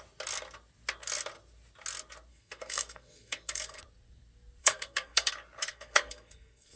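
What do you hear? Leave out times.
Socket ratchet wrench clicking in quick runs as a nut is tightened on a bolt through a steel tower leg's base bracket.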